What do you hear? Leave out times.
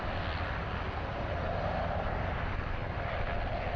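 Light aircraft's piston engine running steadily at idle.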